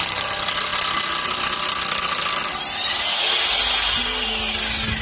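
Impact wrench hammering on the driveshaft (axle) nut of a SEAT Ibiza 6L front hub, loosening it. The sound changes and eases about two and a half seconds in.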